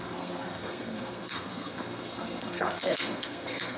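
Small, sharp plastic clicks from a Nintendo DS Lite being handled: one click about one and a half seconds in, then several quick clicks close together near the end.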